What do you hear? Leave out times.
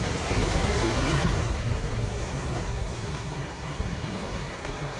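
Surf from the Indian Ocean washing onto a sandy beach, swelling and easing in waves. Wind buffets the microphone in gusts, adding a low rumble that comes and goes.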